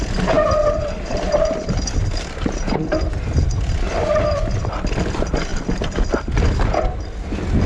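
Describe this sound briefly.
Mountain bike ridden down a dirt forest trail: a constant low rumble of tyres on the ground and wind on the microphone, with rattling knocks from the bike over bumps and three or four short squeals from the disc brakes as they are applied.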